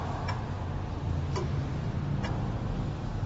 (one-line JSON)
{"title": "Heraklion, downtown, Agios Minas Cathedral - grandfathers clock", "date": "2012-09-28 12:16:00", "description": "a clock ticking away in the cathedral's main hall.", "latitude": "35.34", "longitude": "25.13", "altitude": "30", "timezone": "Europe/Athens"}